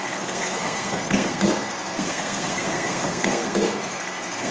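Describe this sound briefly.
A conveyor checkweigher line and its label printer-applicator running: steady machine hum and hiss.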